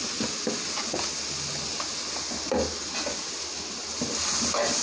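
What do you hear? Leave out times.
Brinjal and onion frying in oil in a steel kadai, a steady sizzle throughout.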